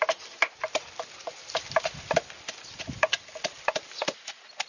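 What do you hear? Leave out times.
A cleaver chopping garlic and herbs on a wooden chopping block, mixed with a wooden pestle pounding in a wooden mortar: a dense run of sharp wooden knocks.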